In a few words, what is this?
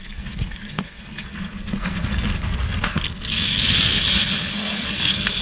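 wind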